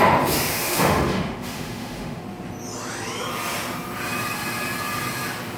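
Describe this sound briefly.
CNC milling machine starting up again after a tool change.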